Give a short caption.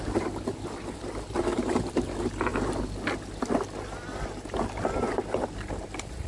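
Filter floss being pushed and stuffed by hand into a Bakki shower filter tray: rustling and scraping with scattered knocks and a few short squeaks, over a steady low hum.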